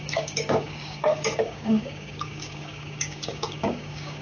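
Steel ladle clinking and scraping against a stainless steel pot in irregular light clicks as thin urad dal flour batter is stirred and poured back from the ladle, over a faint steady hum.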